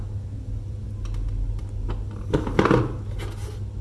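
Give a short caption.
Cardboard toy box being handled and opened by hand: scattered taps, scrapes and rustles of the cardboard.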